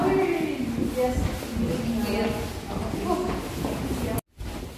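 Indistinct voices talking as people walk, cut by a brief gap of silence about four seconds in.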